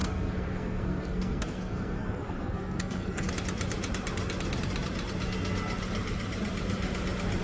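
Pedestrian crossing audio-tactile signal: slow single ticks about a second apart, then about two and a half seconds in it switches to a rapid, even ticking, the walk signal. A steady low hum of idling traffic runs underneath.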